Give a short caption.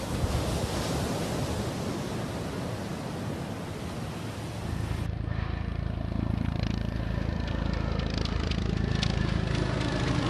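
Helicopter passing low overhead.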